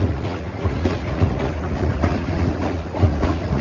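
Wind buffeting the microphone over the steady splash and churn of lake water around a pedal boat as it is pedalled along.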